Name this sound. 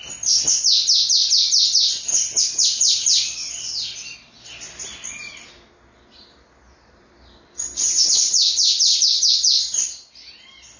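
songbird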